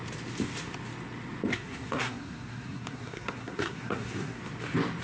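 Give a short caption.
Norwegian Forest Cats moving about among cardboard boxes on a carpet: soft scuffs of paws and fur against cardboard, with a handful of short, scattered knocks and taps.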